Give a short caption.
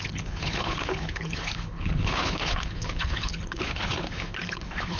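Water sloshing and splashing in a bucket as garfish are pulled out of it one after another.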